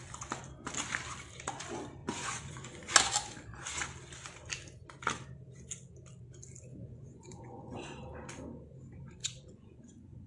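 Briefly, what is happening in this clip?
Small fish being tossed and rubbed by hand in a wet spice marinade in a steel plate.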